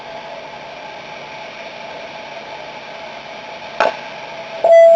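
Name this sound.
baseball bat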